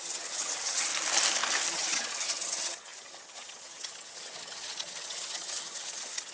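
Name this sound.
bicycle tyres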